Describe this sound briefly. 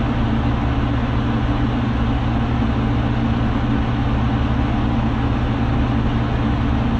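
Steady low mechanical hum with an even hiss, unchanging in level.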